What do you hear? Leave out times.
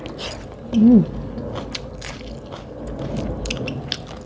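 Close-up eating sounds: chewing and wet lip smacks as a person eats rice and fish curry by hand.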